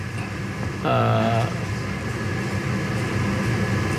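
A man's hesitation in speech: one drawn-out flat 'uh' about a second in, then a pause filled only by a steady low background hum.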